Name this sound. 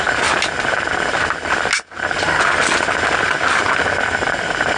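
camping stove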